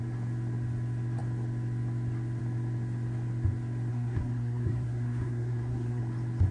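A steady low electrical hum, with several soft mouse clicks: one at the start and a handful more in the second half as the installer's Next and Close buttons are pressed.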